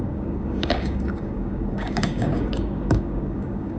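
A handful of light clicks and taps from a small plastic bowl being handled over a plastic plate and set down. The sharpest come about a second in and again near three seconds.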